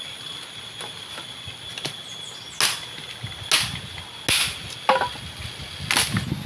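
Machete chopping a wooden pole: four sharp chops, the first about three seconds in, the rest roughly a second apart.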